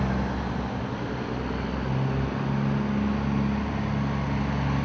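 Diesel engines of big-rig semi trucks driving slowly past in a convoy: a steady low engine drone that dips a little about a second in as one truck moves off, then rises again as the next one approaches.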